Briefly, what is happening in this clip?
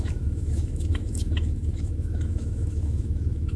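A pit bull puppy licking soft-serve ice cream from a cone: a scattered string of small wet smacks and clicks from the tongue and mouth, over a steady low hum inside the car.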